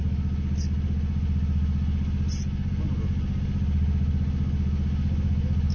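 An engine running steadily with an even low hum, with three brief high clicks about a half, two and a half and five and a half seconds in.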